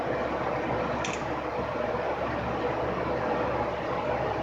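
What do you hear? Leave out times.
Steady faint hiss of room noise, with a few faint, soft ticks scattered through it.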